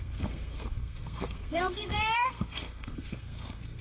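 Footsteps and a walking stick swishing and snapping through ferns, with a child's high-pitched wordless call rising in pitch about two seconds in.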